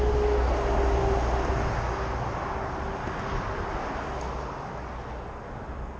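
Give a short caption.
A vehicle passing by.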